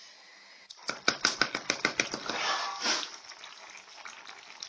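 Spoon clicking and scraping against a pan of spaghetti in tomato sauce as it is stirred: a quick run of clicks and taps starting about a second in, then softer scraping that eases off.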